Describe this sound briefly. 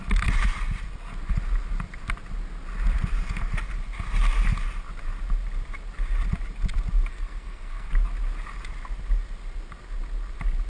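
Wind rushing over a helmet-mounted action camera's microphone during a fast ski run, a constant low rumble.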